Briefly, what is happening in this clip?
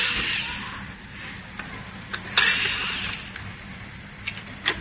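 Screws being taken out of a robot vacuum's plastic base with a screwdriver.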